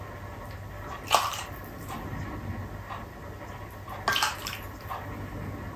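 A metal spoon ladling hot sinigang broth from a pan into a glass mug: faint pouring and dripping, with two sharper clinks of the spoon, about a second in and again about four seconds in.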